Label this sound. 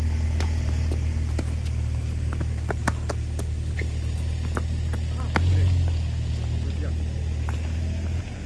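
engine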